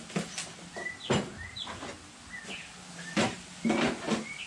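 Sharp knocks and clunks of containers and tools being handled on a shop cart: a few separate knocks, the loudest about a second in, and a quick cluster of three near the end. Faint bird chirps in the background.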